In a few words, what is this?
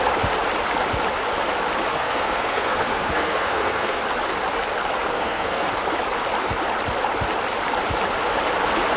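water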